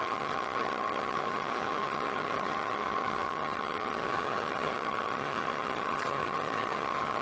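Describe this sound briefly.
Metal lathe running with a steady whine while facing off a ductile cast iron billet.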